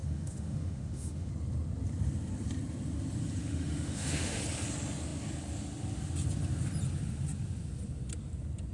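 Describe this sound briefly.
Car cabin on a drive over wet streets: steady engine and tyre rumble.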